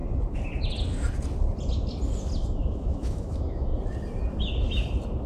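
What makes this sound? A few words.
bird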